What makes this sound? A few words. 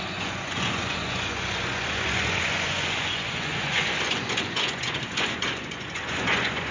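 tractor engine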